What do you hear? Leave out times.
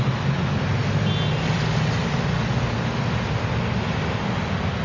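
Steady city street traffic: a continuous low drone of vehicle engines whose pitch shifts slowly as traffic idles and moves, with a few brief higher sounds in between.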